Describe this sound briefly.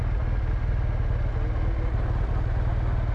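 BMW GS boxer-twin engine idling steadily at a standstill, its exhaust de-baffled.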